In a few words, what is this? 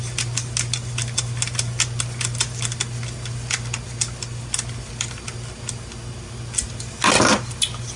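screwdriver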